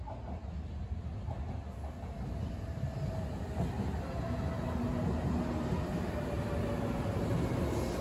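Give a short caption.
JR West N700 series 7000 Shinkansen pulling into the platform and slowing to a stop: a steady heavy rumble of the passing train, with a whine that falls slowly in pitch as it decelerates.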